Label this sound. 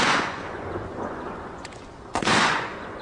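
bang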